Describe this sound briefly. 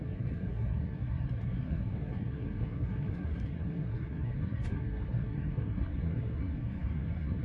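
Airliner on approach, heard inside the cabin: a steady rumble of engine and air noise, with faint whining tones that drift slowly in pitch.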